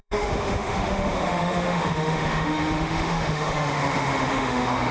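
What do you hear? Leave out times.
Two-stroke racing kart engine heard onboard at full race pace, its pitch climbing on the throttle and dropping off under braking, over and over.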